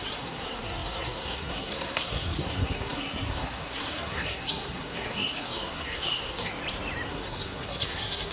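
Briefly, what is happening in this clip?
Several small birds singing, their short, high phrases and chirps overlapping and repeating throughout over a steady background hiss.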